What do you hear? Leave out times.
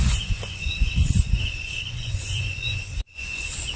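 Crickets trilling steadily.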